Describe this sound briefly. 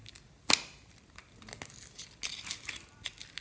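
Hands handling slime and small plastic pieces over a glass bowl.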